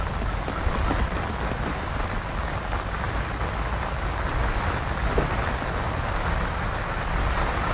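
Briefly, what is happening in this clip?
Steady outdoor ambience at a pond.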